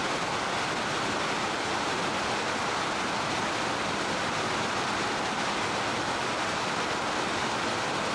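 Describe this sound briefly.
Steady rush of flowing river water, an even hiss that does not change.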